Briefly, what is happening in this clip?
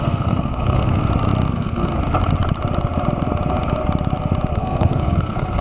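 ATV engine running steadily as the quad rides along a trail at an even speed, heard from on board the machine.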